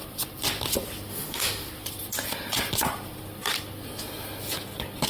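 Tarot cards being handled and laid down on a tabletop: a run of light, irregular clicks and taps.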